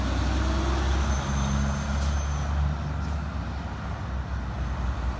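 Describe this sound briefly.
Heavy diesel trucks passing on a highway, their engines a steady low rumble.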